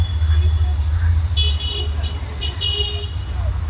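Steady low street traffic rumble with two short bursts of high, tonal toots, about one and a half seconds in and again near three seconds, typical of vehicle horns.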